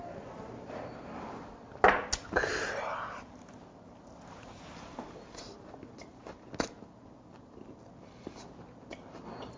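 Close-miked eating: a person biting and chewing a mouthful of raw beef brisket wrapped with cheese and vegetables. There are wet mouth clicks, with a louder burst of sound about two seconds in and a sharper click near the seventh second.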